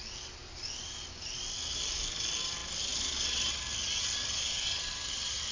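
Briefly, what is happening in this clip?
Small electric RC helicopter whining in flight.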